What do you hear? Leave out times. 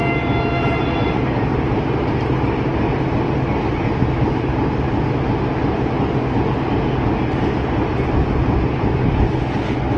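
Class 060-EA electric locomotive standing in the station.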